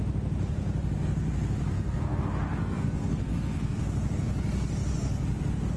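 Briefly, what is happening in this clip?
A stream of motorcycles and scooters riding past one after another, their engines making a steady, loud mix with a car among them.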